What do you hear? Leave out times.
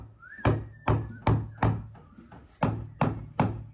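Rubber mallet tapping a large porcelain paving tile down into its mortar bed.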